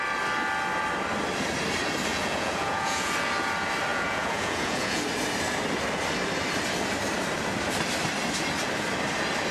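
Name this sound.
freight train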